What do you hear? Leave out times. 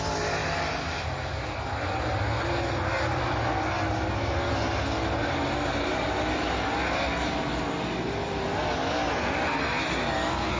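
Dirt Super Late Model race cars' V8 engines running at race pace around a dirt oval, several engines overlapping, their pitch rising and falling as the cars accelerate down the straights and back off into the turns.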